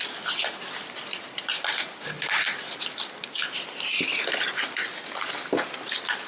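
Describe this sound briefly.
A sheet of origami paper rustling and crackling as hands fold it and press its creases flat, in a run of short, irregular, crisp crackles.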